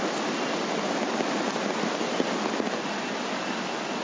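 Steady rushing noise of the flooded Aghanashini river running fast and hard, with rain falling; a little quieter from about three seconds in.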